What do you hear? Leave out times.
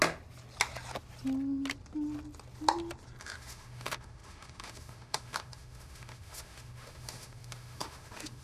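Small objects being handled at a table: a scattered string of sharp clicks and taps with light crinkling, as paper and a small plastic bottle are fiddled with. A few short, low pitched sounds come between the clicks.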